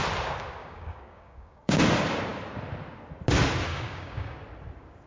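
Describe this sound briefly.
Aerial firework shells bursting.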